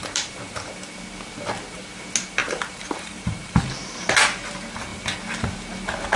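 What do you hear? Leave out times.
Scattered light clicks and taps at irregular intervals from hands and a small tool working on a Canon EOS 450D camera's plastic body, loosening a piece of adhesive.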